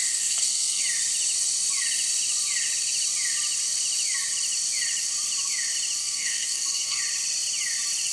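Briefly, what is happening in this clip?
Dense night chorus of rainforest insects: a steady high-pitched shrill buzz.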